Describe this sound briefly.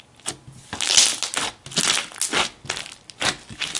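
Clear purple Elmer's slime mixed with bingsu beads being pressed and squished by hand, giving crackling, crunchy pops.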